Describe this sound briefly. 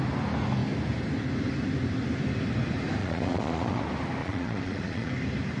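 Freight train of autorack cars rolling past on the rails.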